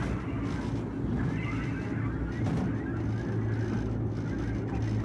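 Small children's ride train running along its track, its motor giving a steady low hum over a continuous rumble.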